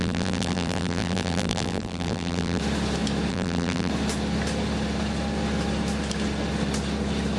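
Fishing boat's engine running steadily, a constant low hum over a wash of noise, with a few sharp clicks and knocks scattered through.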